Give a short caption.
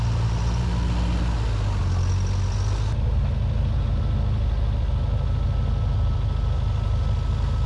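Off-road vehicle engine running loud at crawling speed, its pitch rising and falling with the throttle.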